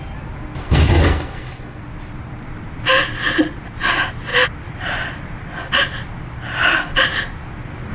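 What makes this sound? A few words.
door, crying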